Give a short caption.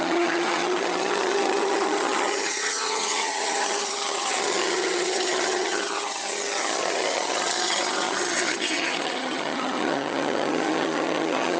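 Two Pro Truck stock-car race trucks racing on a short oval. The engine note rises and falls again and again as they power down the straights and lift for the turns, swelling each time they pass, several times over.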